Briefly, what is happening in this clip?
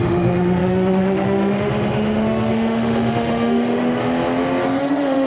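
Turbocharged diesel pickup engine under full load pulling a sled.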